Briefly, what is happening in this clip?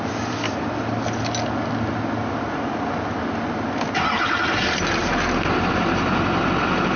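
Light clicks and key rattles.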